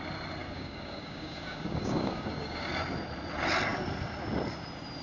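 Tatra 815 trial truck's diesel engine labouring under load as the truck climbs a steep muddy slope, with surges of revs about one and a half, three and a half and four and a half seconds in and a thin high whine running over it.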